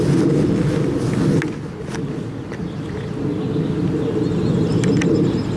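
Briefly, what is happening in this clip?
Outdoor field recording of a handheld camera on the move, with steady low rustle and handling noise.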